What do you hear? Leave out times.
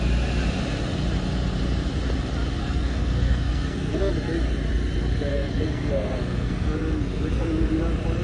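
A steady low engine-like hum runs throughout, with the voices of people talking in the background.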